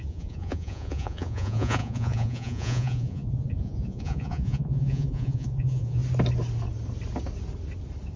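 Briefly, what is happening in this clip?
Basset hound licking whipped cream out of a small paper cup: irregular wet licking clicks, over a low steady rumble.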